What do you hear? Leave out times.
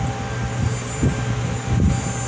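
Warning siren sounding a steady tone that swells and fades in loudness, over a low hum, with scattered low thumps close to the microphone.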